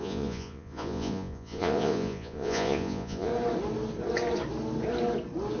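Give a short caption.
Brastemp top-load washing machine agitating on the normal setting.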